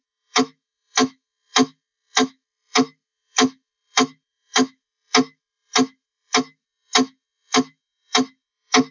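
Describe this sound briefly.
Wooden mechanical pendulum metronome ticking steadily at 100 beats per minute.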